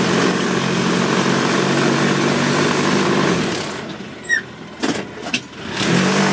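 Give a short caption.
Car engine running while driving, its pitch stepping up and down as it goes.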